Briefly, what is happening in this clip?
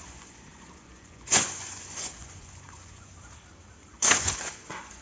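A dao (machete) chopping into wood.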